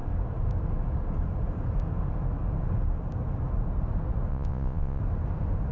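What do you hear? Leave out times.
Steady low rumble of a moving vehicle.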